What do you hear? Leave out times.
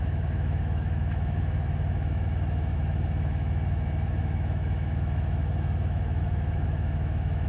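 Semi-truck diesel engine idling, a steady low drone with an even hum, heard from inside the sleeper cab.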